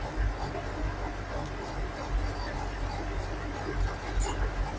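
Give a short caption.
Low, uneven rumble of a truck's engine and road noise heard inside the cab as it pulls slowly up a steep climb, with small scattered rattles and ticks.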